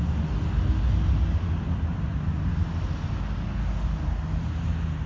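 2002 Chevrolet Avalanche's engine idling with a steady low hum.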